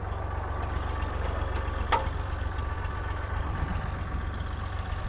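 Tractor engine running steadily, driving the hydraulics of a sensor-arm inter-row hoe, with one sharp click from the hoe's mechanism about two seconds in as the sensor rod is pushed and the blade arm swings.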